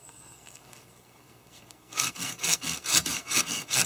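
A coarse-toothed SOG folding saw cutting through a hard wooden hiking staff. It starts about halfway in with quick, even rasping strokes, around five a second.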